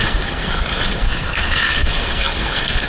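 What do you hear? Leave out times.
Kayak paddle strokes on calm water: the blades dipping and pulling through.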